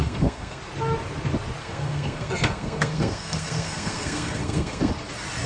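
Lathe running while steel wire is wound into a tight coil spring on a mandrel in its four-jaw chuck: a steady low motor hum with irregular metallic knocks and scraping as the wire feeds through the guide lever.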